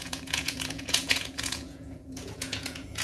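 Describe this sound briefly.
Fried rice in a frying pan crackling and sizzling, with many irregular small pops, after water and soy sauce have gone in. A steady low hum runs underneath.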